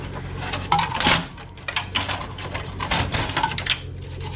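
Irregular clicks, taps and rattles of plastic and wire as an old CRT television is pulled apart by hand, tugging at the copper degaussing wire around the picture tube, with a louder rattling scrape about a second in.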